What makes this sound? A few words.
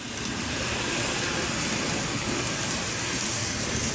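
model train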